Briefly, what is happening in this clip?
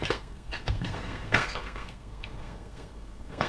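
Knives and tools on a table clinking and clattering as someone rummages through them, in several bouts of handling with short pauses between.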